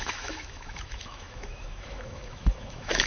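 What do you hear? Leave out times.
A hooked smallmouth bass splashing at the surface beside a kayak as it is brought in by hand.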